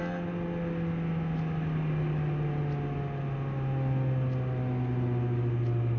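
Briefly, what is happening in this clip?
1989 Mazda Miata's 1.6-litre four-cylinder engine pulling up through the gears with no clutch in use. The revs climb.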